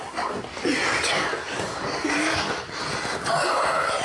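Children breathing hard as they do squats: a string of breathy puffs about a second apart, with a short faint vocal sound in the middle.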